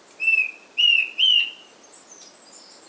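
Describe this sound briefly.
Cundinamarca Antpitta calling.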